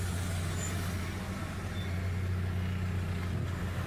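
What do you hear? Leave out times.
Vehicle interior noise on the move.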